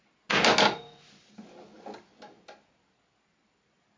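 Wooden boards being shifted and knocked against a benchtop drill press's table while being lined up under the bit: one loud clatter with a brief metallic ring, then a few lighter knocks.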